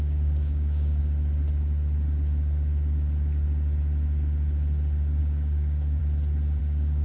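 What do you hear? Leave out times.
A diesel engine idling steadily close by, a loud, constant low drone, with a few faint clicks of the plastic blower housing being handled.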